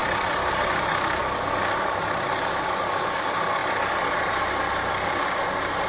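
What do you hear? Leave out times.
Helicopter flying low overhead.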